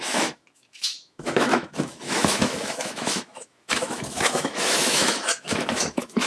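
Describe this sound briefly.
A cardboard shipping box being opened: packing tape cut with scissors and pulled, the flaps folded back, and crumpled brown packing paper rustling, in three long bursts of scraping, rustling noise.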